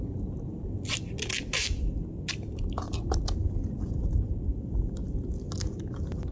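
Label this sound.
duct tape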